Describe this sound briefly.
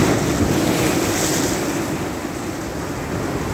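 Rough sea waves breaking and washing over the rocks of a seawall in a continuous surging rush.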